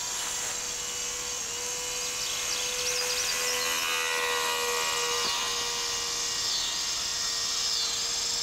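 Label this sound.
RC airplane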